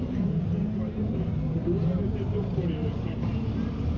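Busy city street: people talking close by over a steady background of road traffic.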